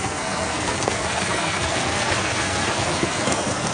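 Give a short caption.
Clear water from a high-volume spring pouring over a small ledge into a creek: a steady splashing rush of falling water.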